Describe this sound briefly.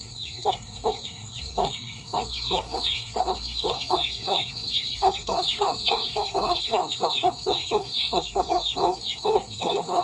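Chickens clucking in a rapid, unbroken run of short calls, the 'gog gog gog' that chickens make as they settle down to sleep.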